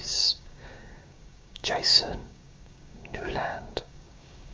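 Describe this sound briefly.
Soft whispered speech in short phrases with pauses between them.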